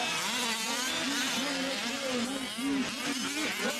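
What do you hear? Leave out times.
A pack of 1/5-scale RC off-road race trucks' small gas two-stroke engines running together, each revving up and down as the trucks race around the track.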